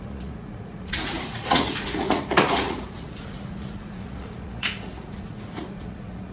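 Two young raccoons playing in a wire cage: a burst of scuffling and clattering about half a second in that lasts about two seconds, then a single sharp click a couple of seconds later.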